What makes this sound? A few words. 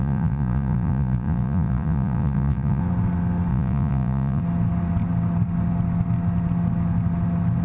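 jet ski engine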